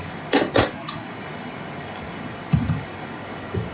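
Computer keyboard keys being typed: two sharp clicks close together just under a second in, then a few faint, soft taps.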